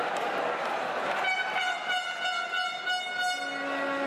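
Stadium crowd noise with a fan's horn blown in the stands: one long steady note from about one and a half seconds in, with a second, lower note joining near the end.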